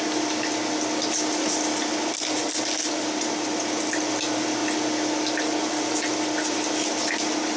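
Soft, scattered rustles and light clicks of Havarti cheese slices being peeled off their paper interleaving and laid down, over a steady low hum.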